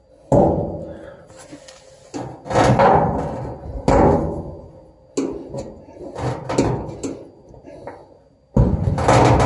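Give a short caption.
Screwdriver prying at a stubborn plastic retaining clip on a dryer drum support wheel: irregular clicks, scrapes and knocks of steel against the clip and the dryer's sheet-metal cabinet, coming in short bursts with pauses between.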